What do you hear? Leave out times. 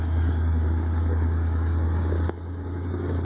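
Jeep Wrangler's engine running at low revs as it crawls up a rocky climb.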